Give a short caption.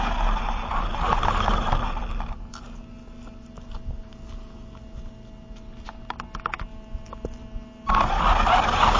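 Brushed electric motor and gears of a Remo Hobby SMAX RC truck whining as it drives over asphalt, with tyre and grit noise; the whine rises and falls with the throttle.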